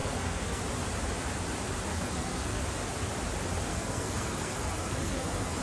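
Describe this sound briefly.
Steady rushing and splashing of an outdoor ornamental fountain: a row of vertical water jets and water spilling over a cascade wall.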